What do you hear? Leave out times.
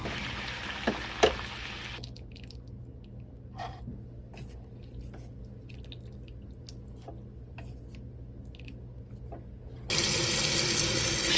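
Water in a pot of blanching shepherd's purse.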